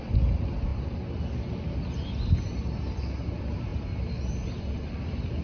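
Outdoor ambience dominated by a steady low rumble on the microphone, with two dull thumps, one about half a second in and one about two and a half seconds in, and a few faint high chirps above it.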